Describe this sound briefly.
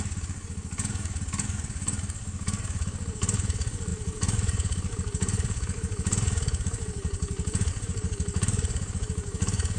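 Honda Dio scooter's single-cylinder engine running through its stock Honda silencer.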